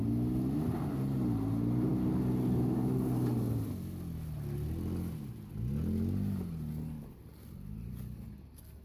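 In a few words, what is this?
truck engine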